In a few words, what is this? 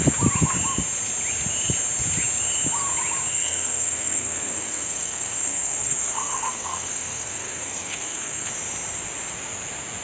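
insects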